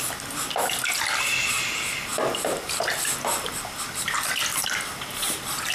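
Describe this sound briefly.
Bathwater in a shallow sink splashing and trickling as a hand scoops it over a baby, in small irregular splashes and drips.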